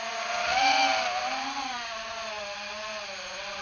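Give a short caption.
FPV quadcopter's motors and propellers whining, the pitch rising and falling over and over as the throttle changes, with louder surges a few times.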